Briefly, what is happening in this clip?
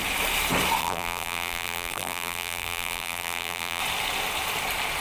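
Chicken pieces in thick curry masala sizzling in a metal pan while a steel spatula stirs and scrapes them against the pan, giving a steady frying hiss with frequent scraping clicks.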